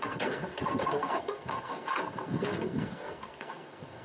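A smoker's control panel being pulled out of its metal housing, with its wires: irregular clicks, knocks and rattles that die away near the end.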